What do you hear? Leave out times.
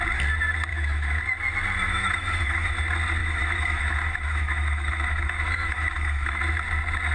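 Redline Revolt off-road buggy's engine running under load, its revs rising and falling repeatedly as it is driven along a rough dirt track, over a heavy, steady low rumble.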